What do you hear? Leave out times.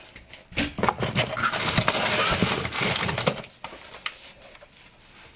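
Camera handling noise.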